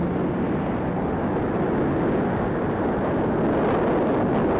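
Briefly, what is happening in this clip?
Loud, steady wind rush buffeting the microphone of a camera on a moving vehicle, mixed with road and traffic noise.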